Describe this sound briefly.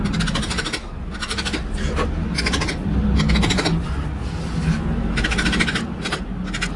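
Steel chisel struck by a hand hammer, cutting letters into Welsh slate.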